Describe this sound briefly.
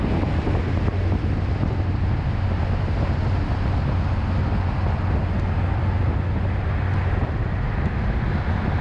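Car engine droning steadily while cruising, with road noise and wind buffeting the microphone.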